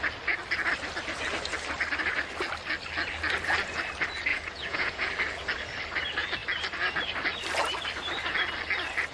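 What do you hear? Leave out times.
A flock of white domestic ducks quacking continuously, many calls overlapping.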